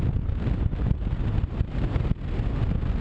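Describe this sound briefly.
Steady wind rush buffeting the microphone of a Honda CB500X motorcycle riding at road speed, with the bike's engine and road noise mixed in beneath.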